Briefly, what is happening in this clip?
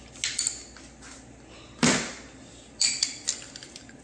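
Scattered metallic clicks and two sharp knocks, the first the loudest.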